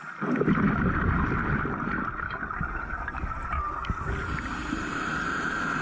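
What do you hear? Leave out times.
Scuba diver breathing underwater.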